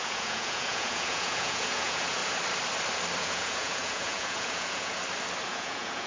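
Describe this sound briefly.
Steady rushing of a flowing mountain stream.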